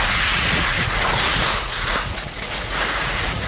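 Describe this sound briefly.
Wind buffeting the microphone and skis scraping and hissing over firm snow on a fast downhill ski run, swelling in surges as the skier turns.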